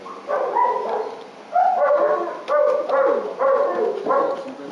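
A dog barking repeatedly, about half a dozen barks roughly half a second apart.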